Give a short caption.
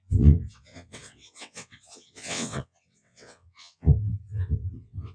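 Close-up chewing of a soft Japanese Golden Oreo cookie: irregular wet mouth clicks and small crunches.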